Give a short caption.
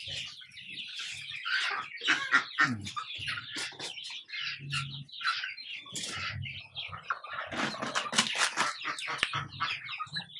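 A flock of Rhode Island Red hens clucking and calling as they feed, with scattered short clicks and rustles.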